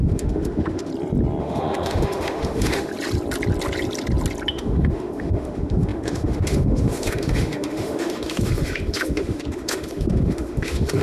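Sea water slapping and trickling against the hull of a small fishing boat, with scattered knocks.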